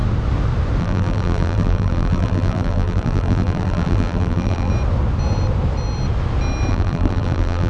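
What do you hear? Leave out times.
Airflow rushing steadily over the microphone of a paraglider in flight.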